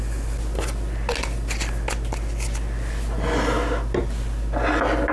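A few light knocks and rustles as a small vanilla bottle and a glass measuring cup are handled and set down on a wooden countertop, the sharpest knock about four seconds in.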